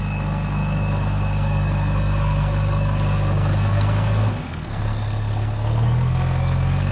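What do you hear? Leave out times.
JCB 3DX backhoe loader's diesel engine running steadily under throttle, its note stepping up and down as it moves.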